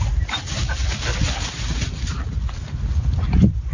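Dogs running through tall dry grass, the stalks rustling and swishing in quick, irregular strokes, over a steady low rumble.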